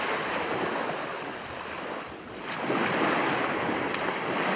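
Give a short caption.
Small waves breaking and washing up a shingle beach.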